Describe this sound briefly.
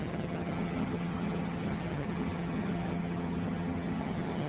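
Steady hum inside an MTR M-Train standing at a station platform.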